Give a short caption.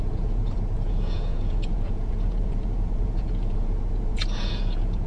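Steady low hum of a car idling, heard from inside the cabin.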